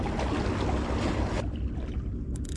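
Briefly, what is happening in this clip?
Wind rumbling on the microphone over sea water lapping against shore rocks, with a faint low steady hum underneath.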